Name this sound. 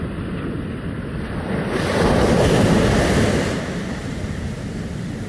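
ocean surf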